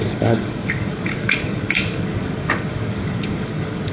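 Small copper and brass parts of a vape mod clicking and tapping together as they are handled and fitted, about half a dozen short sharp clicks with the loudest about two seconds in.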